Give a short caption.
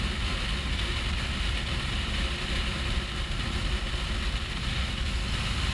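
Kawasaki Ninja H2's supercharged inline-four running steadily at motorway cruising speed, under heavy wind rush on the bike-mounted microphone.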